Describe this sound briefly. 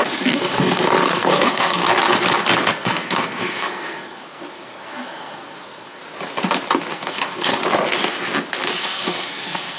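Cardboard box of brake discs being handled and turned over in the hands: rustling, scraping and many small knocks of the cardboard.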